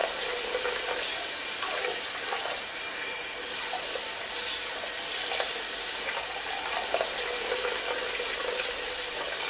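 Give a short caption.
Handheld bidet sprayer jetting a steady stream of water into a toilet bowl.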